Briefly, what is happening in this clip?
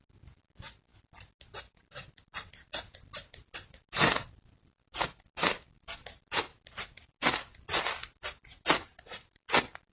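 Knife blade shaving a dry stick into tinder.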